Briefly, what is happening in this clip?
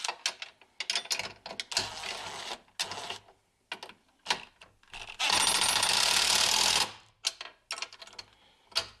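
DeWalt cordless impact driver hammering bolts in, in two loud rapid-rattle bursts.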